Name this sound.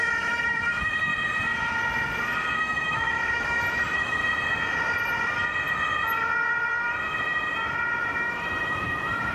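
ambulance siren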